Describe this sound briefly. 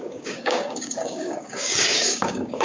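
Close-miked eating: chewing fried chicken and spaghetti, with scattered clicks and clinks of a fork against plates and plastic sauce cups.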